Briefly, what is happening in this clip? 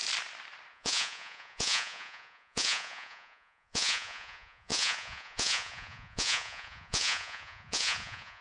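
Ruger 10/22 semi-automatic .22 rimfire rifle fired rapidly, about twenty sharp cracks, each trailing off.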